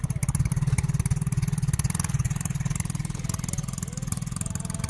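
Small quad ATV's engine running steadily just after starting, with a rapid, even putter.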